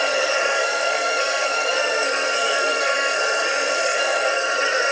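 Handheld heat gun blowing steadily: an even rush of air with a thin steady whine from its fan motor, as it shrinks heat-shrink tubing over a soldered wire joint.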